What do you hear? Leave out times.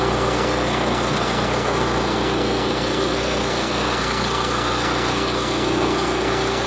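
Multi-blade chopper/shredder machine running steadily, a constant loud mechanical drone with a steady hum.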